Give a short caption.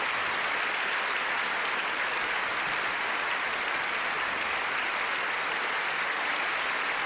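Audience applause that breaks out as the last orchestral chord fades and goes on at a steady, full level.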